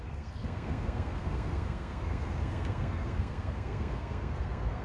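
Steady street traffic noise, a low rumble and hiss without distinct events, getting louder about half a second in.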